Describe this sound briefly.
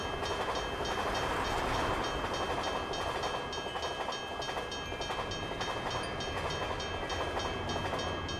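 Railroad crossing bell ringing rapidly while a passenger train rumbles through the crossing.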